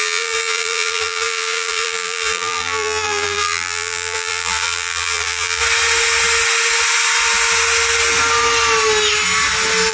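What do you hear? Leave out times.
Small handheld electric router, mounted as the spindle of a homemade wooden CNC machine, running at high speed with a steady high whine.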